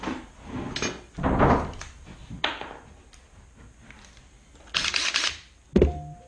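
Handling noise at a workbench: knocks, scrapes and rattles as a cordless drill and small parts are picked up and set down. A bright rattle comes about two-thirds of the way through, then a sharp knock followed by a short hum near the end.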